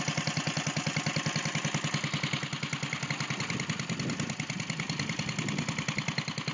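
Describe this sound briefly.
Single-cylinder four-stroke Briggs & Stratton engine on a 1968 Taco 99 mini bike, idling steadily with a rapid, even firing beat.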